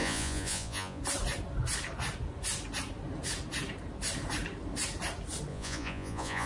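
An adult sucking repeatedly on a silicone pacifier with pursed lips, the tongue pressing the teat against the palate: a quick series of faint sucking clicks, about three a second, thinning out near the end.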